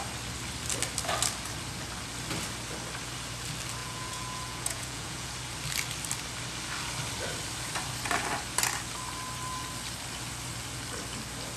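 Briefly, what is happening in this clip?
Oil frying with a steady sizzling hiss.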